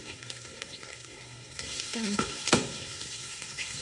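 Paneer cubes sizzling in hot oil in a stainless steel frying pan as more cubes are dropped in. The sizzle grows louder about two seconds in, with a few light clicks and one sharp knock shortly after.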